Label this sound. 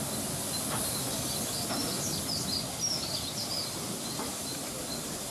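bird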